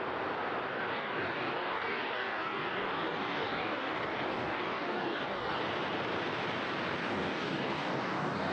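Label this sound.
aircraft engine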